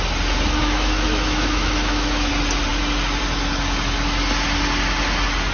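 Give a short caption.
Vehicle engine heard from inside the cab while driving slowly, a steady low drone whose pitch rises and falls a little with the revs.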